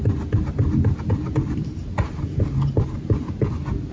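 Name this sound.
paintbrush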